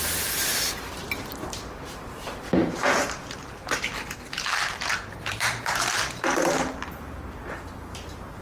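Plastic pill organizer being handled: a couple of sharp snaps about two and a half seconds in, then clusters of clicking and rattling, like pills tipped out into a hand, from about four and a half to six and a half seconds in. A steady hiss at the start stops after about a second.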